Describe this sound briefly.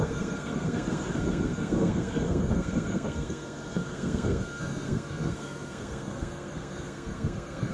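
Kubota M6040SU tractor's four-cylinder diesel engine running under load while its rear rotary tiller churns wet paddy mud, with many short knocks in the mix.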